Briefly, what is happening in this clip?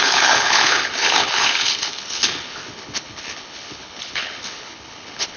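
Masking tape being peeled off the edge of a painted canvas.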